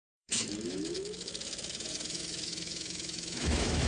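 Videotape audio cutting in with a click out of dead silence, then steady tape hiss with faint tones gliding upward. A louder, fuller sound starts shortly before the end.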